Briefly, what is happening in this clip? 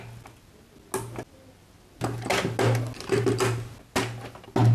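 LEGO plastic bricks and parts being handled and pressed together: irregular clicks and taps.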